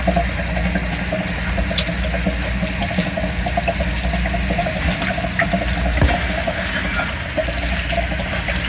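Water trickling over a steady low hum in a frog tank, with one sharp click about six seconds in.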